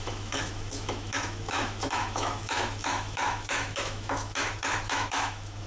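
Metal spoon stirring thick grated-carrot halwa in a metal pot, clinking and scraping against the pot about three times a second, stopping near the end.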